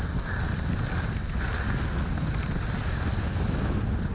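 Wind buffeting the microphone of a mountain biker's camera while riding at speed: a steady low rumble, with a brief pitched squeak right at the start.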